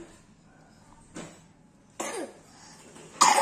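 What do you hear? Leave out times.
Young child coughing, four short coughs.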